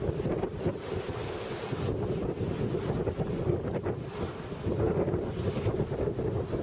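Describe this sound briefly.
Wind buffeting the camera's microphone: a continuous rush, heaviest in the low end, that keeps swelling and easing in gusts.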